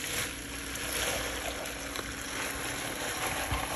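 Metal potato masher pressing into chunks of very overripe watermelon in a stainless steel pot: a soft, steady wet mashing noise, with a light knock near the end.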